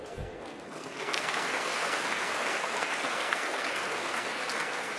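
A large audience applauding. The clapping builds about a second in and then holds steady.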